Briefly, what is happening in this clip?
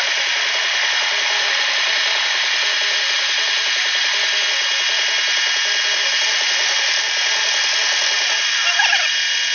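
Boring machine running steadily as its boring bar cuts the connecting rod's small-end bore on a roughing pass, taking 1.5 mm off the diameter to enlarge the bore for a new bushing.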